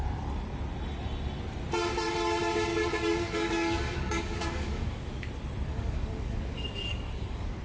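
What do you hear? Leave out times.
Steady road-traffic rumble.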